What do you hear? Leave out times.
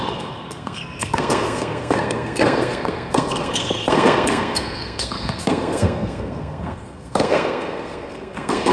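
Tennis rally on an indoor hard court.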